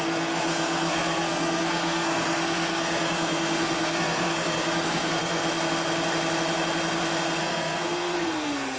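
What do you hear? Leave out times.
Contra-rotating brushless electric motor, a pair of 4Max outrunners, spinning two three-bladed propellers on a test stand with a loud whine.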